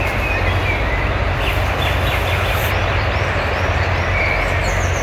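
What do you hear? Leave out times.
Steady rush of a river running over rocks, with small birds chirping now and then.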